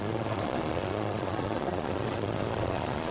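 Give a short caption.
Super Puma helicopter hovering low: a steady, loud rotor and turbine noise with a constant low hum, unchanging throughout.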